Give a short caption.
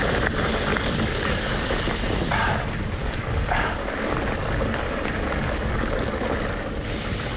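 Mountain bike riding a dirt single-track trail: a steady rumble of wind on the microphone and tyres on the ground, with scattered knocks from the bike over the terrain.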